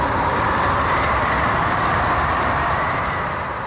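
Steady wash of ocean waves that begins to fade out near the end.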